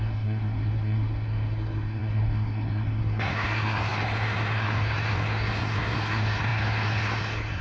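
Experimental linear induction motor test vehicle running along its track: a steady electric hum under a rushing noise, which jumps abruptly louder and brighter about three and a half seconds in.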